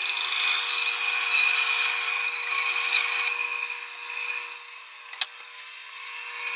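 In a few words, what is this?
bandsaw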